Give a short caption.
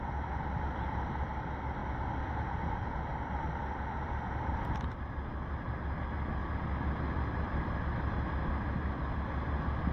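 Engines of the high-speed catamaran Flying Cat 4 running as it moves off: a steady low drone with a high whine held on top, changing slightly a couple of times.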